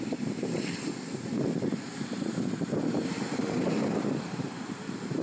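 Distant jet noise from the Rolls-Royce Trent 800 engines of a Boeing 777-200ER on its landing roll: a continuous rumble that swells and eases slightly.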